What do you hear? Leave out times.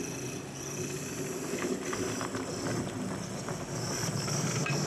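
OO-scale Kerr Stuart Victory 0-6-0 tank model locomotive running along the track.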